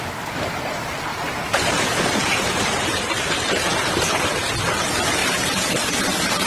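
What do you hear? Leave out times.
Hail and heavy rain pelting a paved surface, a steady dense noise of hits.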